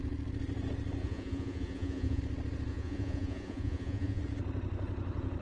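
Voge 900 DSX's parallel-twin engine running at steady low revs as the motorcycle rides slowly along a trail.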